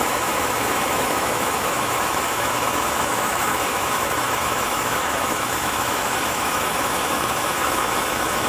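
Oxyacetylene torch flame hissing steadily while it heats a steel flat spring for bending.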